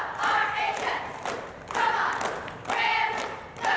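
A group of girls shouting a cheer in unison, one loud call about every second, with sharp hand claps between the calls.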